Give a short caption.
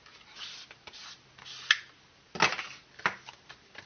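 Cardboard product boxes being handled: a scattered series of taps and knocks, with a few brief rubbing slides as a box is turned and moved about.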